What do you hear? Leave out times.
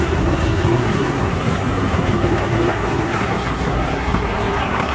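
Diesel locomotives, a Class 37 leading, running through the station with engines running and wheels clicking over rail joints.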